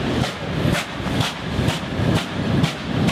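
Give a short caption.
NSW C38-class steam locomotive 3801 and its train passing close.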